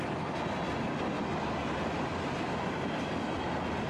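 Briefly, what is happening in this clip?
Freight train of empty covered hopper cars rolling past: a steady rumble of steel wheels on rail with clickety-clack over the rail joints.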